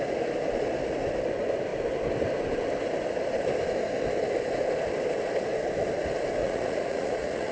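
Steady rushing of a waterfall pouring down a canyon wall, an even roar with a faint, uneven low rumble beneath it.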